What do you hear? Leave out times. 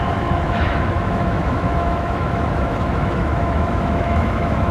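Distant Canadian Pacific freight train, CP 112 East, rolling along the far bank across the river. A steady low rumble carries several long, steady high-pitched tones above it.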